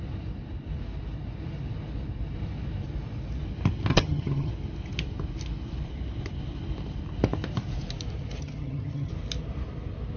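Handling noise from a pistol: a few light clicks and knocks as it is moved against a glass display case, the sharpest about four seconds in and near seven and a half seconds, over a steady low background hum.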